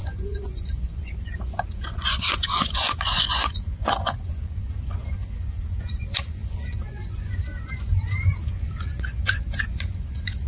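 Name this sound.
boat oar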